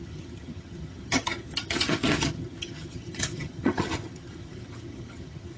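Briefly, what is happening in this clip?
Medicine cards being shuffled and handled by hand.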